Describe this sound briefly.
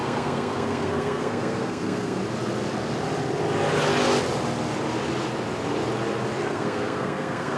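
Several dirt-track street stock race cars running laps together, their engines rising and falling in pitch as they pass the microphone again and again.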